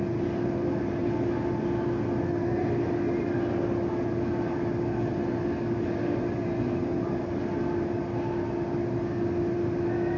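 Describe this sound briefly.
Steady mechanical hum with one constant pitched tone over an even background rush, unchanging throughout.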